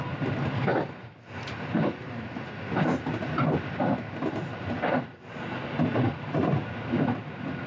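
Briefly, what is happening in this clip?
JR Central KiHa 75 diesel railcar running along the line, heard from inside at the front of the car.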